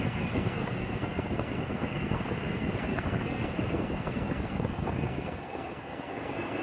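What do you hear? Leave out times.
Golf cart driving along a road: a steady motor hum with road and wind noise.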